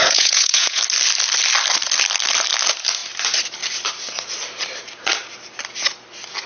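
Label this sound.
card pack wrapper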